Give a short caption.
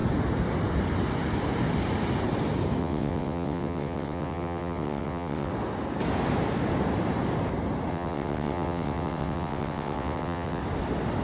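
Ocean surf: a steady rush of waves breaking and washing ashore, swelling in loudness now and then.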